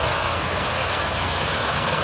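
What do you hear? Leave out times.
Four F/A-18 Hornet jets flying by in close formation, their twin-engine jet noise a loud, steady rushing roar with a low rumble beneath.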